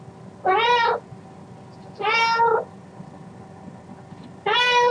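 A kitten meowing three times, each meow about half a second long and rising then falling in pitch.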